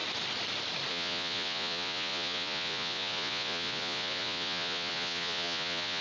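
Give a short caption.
Shallow rocky stream running over and between boulders: a steady rush of water.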